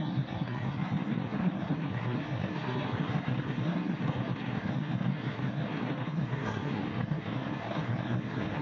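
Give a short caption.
Steady wind rush buffeting an action camera's microphone on a mountain bike speeding downhill on a paved road, with tyre noise on the asphalt under it.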